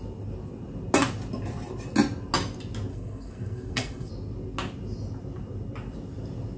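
Steel spoon stirring coconut milk and jaggery in a glass bowl, clinking against the side of the bowl about six times at irregular intervals, the loudest clinks in the first half. The stirring dissolves the jaggery into the coconut milk.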